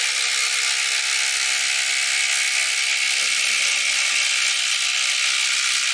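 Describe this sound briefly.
Two cordless impact drivers, a RYOBI and a HART, hammering side by side as they drive long screws down into a wooden beam, a loud, steady rattling from both tools at once.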